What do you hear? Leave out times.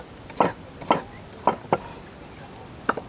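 A large curved-blade knife chopping a cucumber on a wooden cutting board.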